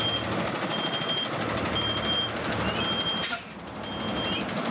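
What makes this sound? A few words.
backup alarm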